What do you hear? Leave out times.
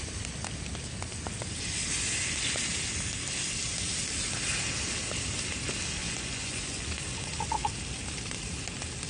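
Steak searing in a black skillet over an open wood fire, with a steady sizzle and scattered small crackles from the burning wood.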